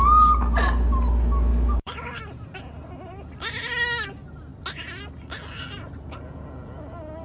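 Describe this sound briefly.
Golden retriever puppy howling in a series of short, wavering, rising-and-falling howls over a low steady hum.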